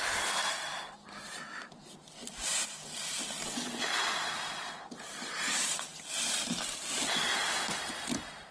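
A man breathing audibly close to the microphone, in soft swells about every two seconds, with a few light clicks and taps in between.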